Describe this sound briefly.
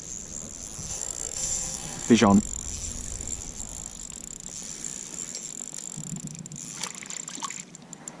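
Water slapping on a plastic fishing kayak and handling noise on the camera.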